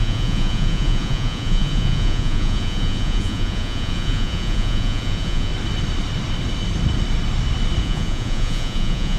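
Double-stack container freight train rolling past, a steady rumble of wagons on the rails, with a steady high-pitched whine over it.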